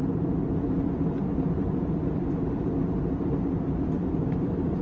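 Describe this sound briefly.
Jet airliner cabin noise in cruise: a steady, unbroken drone of the engines and the air rushing past the fuselage, heard from inside the cabin at a window seat.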